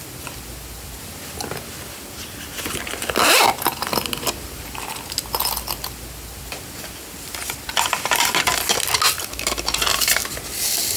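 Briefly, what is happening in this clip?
Slime being squeezed and pulled out of plastic moulds and cases, giving bursts of wet crackling and squelching, with scattered small plastic clicks.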